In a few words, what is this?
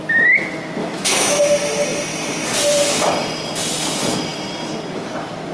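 train air system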